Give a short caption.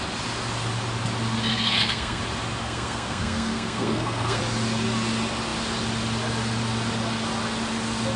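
Preform injection moulding machine working through a cycle with a 24-cavity can preform mould: a steady drive hum that changes pitch as the cycle moves between stages while the mould closes.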